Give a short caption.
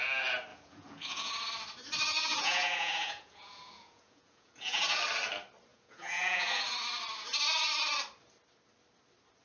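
A flock of Shetland sheep bleating, one quavering call after another with only short pauses between them.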